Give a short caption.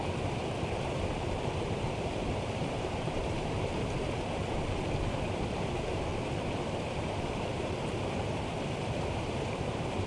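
Small woodland stream cascading over rocks in a series of little falls: a steady, even rush of water.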